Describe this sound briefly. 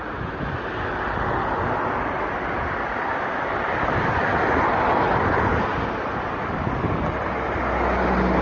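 Gale-force wind blowing, with a car passing on the wet road.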